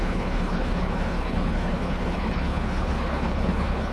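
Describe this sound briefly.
Heavy vehicle engine running steadily, a continuous low drone that holds even throughout.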